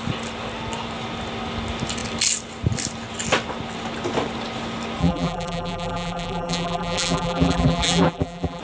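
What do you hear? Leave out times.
Scattered sharp clinks and clicks of metal bangles and rings against a steel plate as fingers mix and scoop rice, over a faint steady hum.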